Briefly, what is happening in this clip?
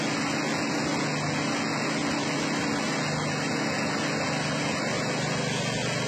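Mini rice milling machine running steadily while milling paddy into white rice, a loud, even mechanical hum.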